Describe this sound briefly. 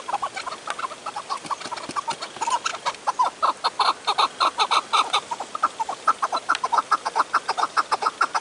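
Chukar partridges calling.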